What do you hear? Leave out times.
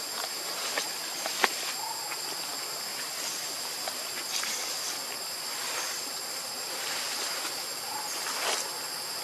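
Insects calling in a steady high-pitched drone, with scattered sharp clicks and small rustles over it.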